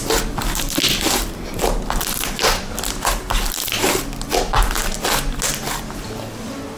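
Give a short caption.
Glue-based slime with white Daiso clay mixed in, kneaded, squeezed and stretched by hand, giving irregular wet crackles and little pops.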